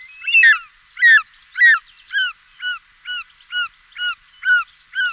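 A bird of prey calling: a series of about eleven short, hooked calls at roughly two a second, getting quieter after the first few.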